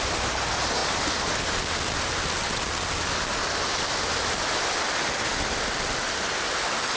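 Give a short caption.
Steady wash of ocean surf breaking and running up a sandy beach, with wind buffeting the microphone.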